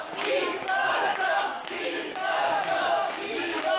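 A crowd of many voices shouting and cheering together, rising and falling in surges.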